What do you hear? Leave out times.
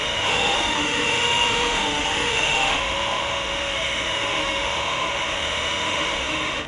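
Cordless drill-driver driving screws to fix a speaker into its panel: a steady motor whine that sags in pitch as the screw tightens.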